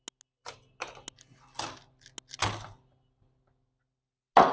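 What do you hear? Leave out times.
Knocks, clicks and thunks of an HP G4 laptop's plastic case being handled and its bottom-cover screws driven in with a hand screwdriver, scattered irregularly.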